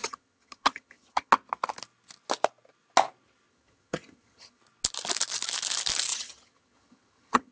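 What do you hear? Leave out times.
Apple iPhone 11 retail boxes and phones being handled on a table.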